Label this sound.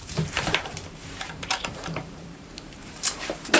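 milling machine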